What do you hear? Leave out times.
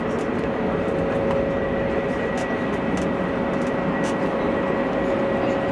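Airbus A350-1000's two Rolls-Royce Trent XWB-97 turbofans running at high power in flight overhead: a loud, steady roar with a steady whine running through it.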